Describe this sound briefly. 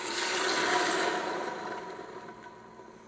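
Red wine (Chianti) poured into a hot stainless Instant Pot insert over sautéed onions and garlic, hissing and sizzling as it deglazes the pot.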